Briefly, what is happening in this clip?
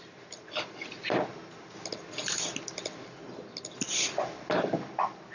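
Computer mouse clicking: scattered faint clicks and taps.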